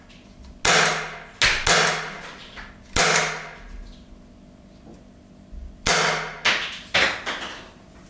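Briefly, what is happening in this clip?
Shots from a CO2-powered Glock 17 Gen5 T4E .43-calibre airgun.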